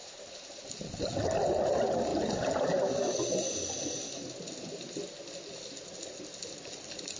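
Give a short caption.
Scuba diver's regulator breathing underwater.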